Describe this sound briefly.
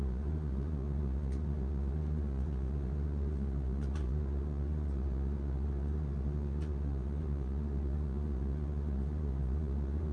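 Steady cabin noise inside an Embraer E190 jet airliner in flight.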